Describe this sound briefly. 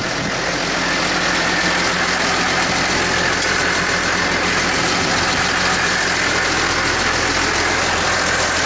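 Case IH Puma 155 tractor's 6.7-litre six-cylinder diesel idling steadily.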